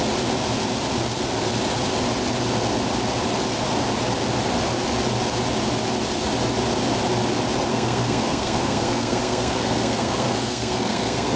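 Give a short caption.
Steady rushing hiss of air in a car paint booth as a gravity-feed spray gun sprays paint, with a low steady hum underneath.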